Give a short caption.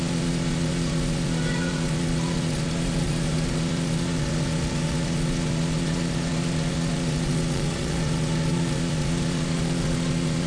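Steady electrical mains hum, a low buzz with several overtones, holding unchanged throughout.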